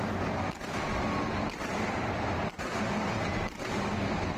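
Stadium rooftop fireworks firing: spark fountains and shells make a dense, continuous roar and crackle that dips briefly about once a second.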